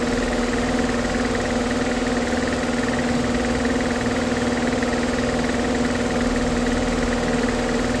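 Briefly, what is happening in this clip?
A machine running with a steady, unchanging hum made of several held tones.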